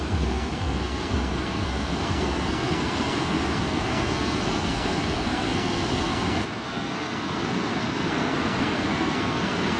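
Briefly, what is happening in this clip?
Steady roar of the Litlverivassforsen waterfall falling down a steep rock face.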